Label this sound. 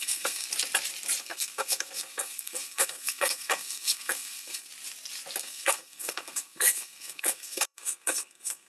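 spatula and pan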